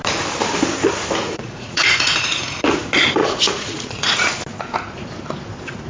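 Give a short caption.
Intermittent handling noises: light clicks, knocks and rustles of objects being moved about.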